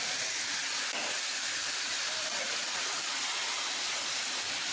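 Raw chicken pieces sizzling in hot oil and browned onions in a steel kadhai as they are tipped in and stirred with a ladle. Two sharp clinks of the steel ladle, about half a second in and again a second and a half later.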